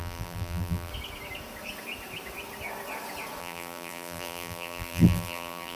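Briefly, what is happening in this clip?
A flying insect buzzing, its pitch wavering as it moves about, over faint high chirping and low gusts of wind buffeting the microphone.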